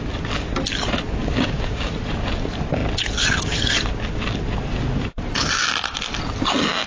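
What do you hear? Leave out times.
Built-up freezer frost being squeezed and crushed by hand, squeaky crunches coming in irregular runs, some of them louder.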